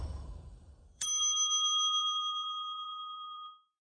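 A rushing noise fades out over the first second. Then, about a second in, a single bright bell ding strikes and rings steadily for about two and a half seconds before it cuts off.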